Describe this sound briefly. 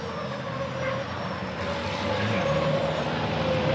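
Racing trucks' diesel engines running hard on a race circuit.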